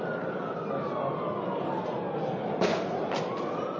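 An emergency vehicle's siren wailing, slowly falling and then rising again in pitch, over the steady hubbub of a large street crowd. Two sharp bangs come about three seconds in.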